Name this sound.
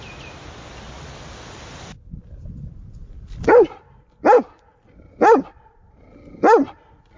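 dog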